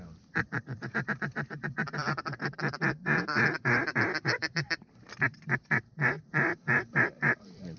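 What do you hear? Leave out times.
Mallard duck call blown by a hunter to lure ducks in.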